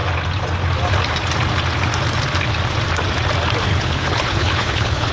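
Hot oil in a deep fryer sizzling and bubbling around whole chickens, with many small crackles, over a steady low hum.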